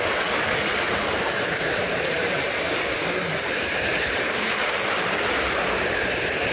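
Electric dirt modified RC cars racing: a steady high whine from their 17.5-turn brushless motors and gears, mixed with a hiss.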